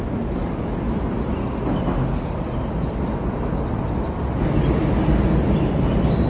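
Low, steady rumble of traffic crossing the bridge overhead, swelling louder about four and a half seconds in as a vehicle passes.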